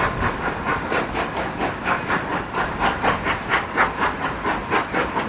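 Narrow-gauge steam train moving slowly, a steady rhythm of about four beats a second with hiss, typical of a steam locomotive's exhaust beats as it works the train.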